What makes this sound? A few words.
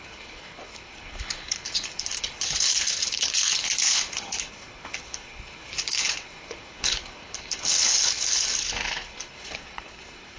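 card pack wrapper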